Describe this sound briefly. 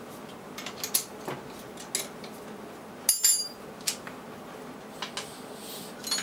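Metal parts and hand tools clinking and tapping on a steel workbench while an industrial vibrator is being taken apart.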